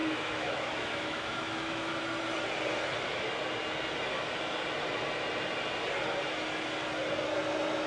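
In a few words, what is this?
hair dryer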